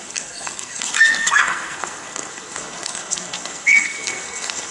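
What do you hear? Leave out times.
Border Collies barking, about fifteen sharp, high-pitched barks at irregular intervals, some in quick doubles and triples.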